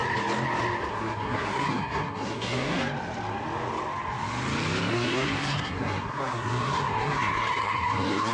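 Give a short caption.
Cars drifting, with engines revving up and down at high rpm while the tires squeal in a steady, held screech.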